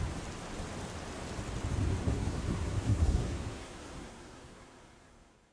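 Steady rain with a low rumble of thunder that swells about one and a half to two and a half seconds in, then the whole storm fades away toward the end.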